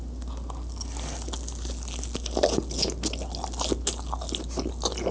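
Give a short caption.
Close-miked chewing and biting of cheesy pizza: wet mouth sounds with many sharp clicks.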